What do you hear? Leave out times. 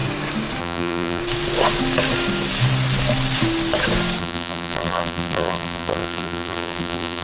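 A taro, dried tofu and mushroom filling stir-frying in oil in a wok with a wooden spatula: a steady sizzle with scattered scrapes and taps of the spatula on the pan.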